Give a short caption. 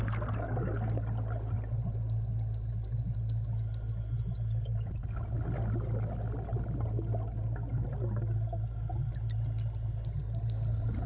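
Underwater sound picked up through a camera housing: a steady low hum.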